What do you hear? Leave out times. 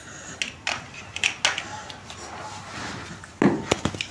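Large plastic toy building blocks and a block-built toy car clicking and knocking as a toddler handles them.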